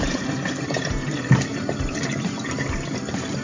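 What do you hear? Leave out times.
Hot water poured steadily from a stainless steel kettle into a stainless steel colander in the sink, splashing over the food in it.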